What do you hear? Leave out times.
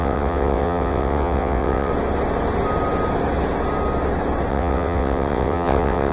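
Backup alarm on heavy equipment beeping steadily over the low rumble of a running engine.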